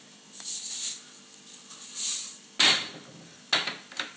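Salt and pepper being shaken into a plastic food processor bowl: two short gritty hisses about a second apart, followed by three sharp knocks.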